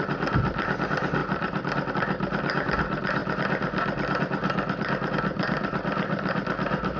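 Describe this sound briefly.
Model live-steam engine with an oscillating cylinder running steadily, a fast even beat of exhaust and mechanical clatter as it belt-drives a small pulley.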